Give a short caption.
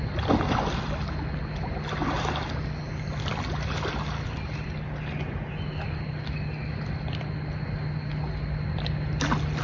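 Rod-and-reel fight with a large blue catfish.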